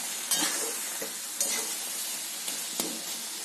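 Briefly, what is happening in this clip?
Slotted metal spatula stirring and scraping a thick cabbage and potato curry around a metal pan, over a steady sizzle of frying.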